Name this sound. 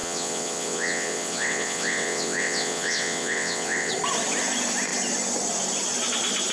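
insects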